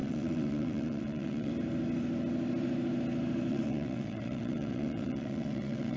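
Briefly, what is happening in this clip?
Robinson R44 helicopter's six-cylinder Lycoming piston engine running steadily at low power during start-up, while the main rotor turns up from a slow spin.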